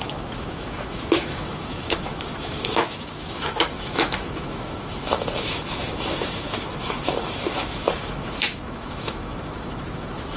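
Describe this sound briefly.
Latex surgical gloves being worn and handled: a series of sharp, irregularly spaced snaps of stretched latex, with soft rubbery rustling between them.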